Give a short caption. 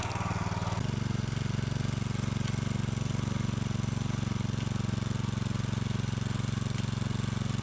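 Walk-behind tractor (motoblock) engine running steadily under load as it tills unbroken ground full of roots and stones, pulling well.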